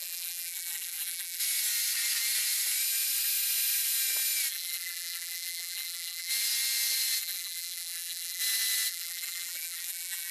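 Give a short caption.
Homemade scroll saw running, its blade cutting through a wooden board: a steady, high-pitched mechanical rattle whose pitch shifts slightly now and then as the cut goes on.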